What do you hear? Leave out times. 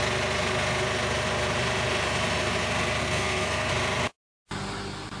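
Steady running of a Sinotruk Howo dust suppression truck's fog cannon machinery (the big fan throwing water mist, with its engine or generator), a constant mechanical hum with several steady tones.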